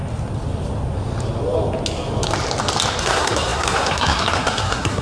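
One sharp click near the start, then scattered audience clapping building from about two and a half seconds in.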